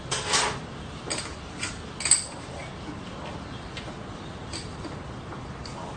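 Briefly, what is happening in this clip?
A few light metallic clinks from steel tools being handled around the lathe.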